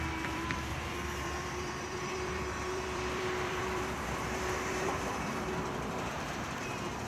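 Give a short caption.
Distant steam locomotive working hard: ex-Chesapeake & Ohio 1309, a 2-6-6-2 articulated Mallet. A steady, continuous rumble of exhaust with a faint held tone.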